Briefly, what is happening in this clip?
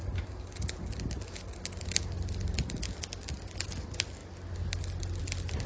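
Fatwood fire burning in a small perforated metal fire can, crackling with sharp, irregular pops over a low, steady rumble.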